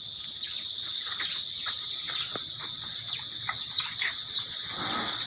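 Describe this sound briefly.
Steady high-pitched chorus of insects, with scattered short chirps and clicks over it.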